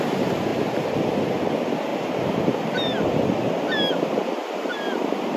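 Ocean surf on a sandy beach: waves breaking and washing up in a steady rushing noise. About halfway through, a bird gives four short calls about a second apart.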